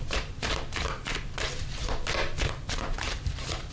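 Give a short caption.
A deck of tarot cards being shuffled by hand.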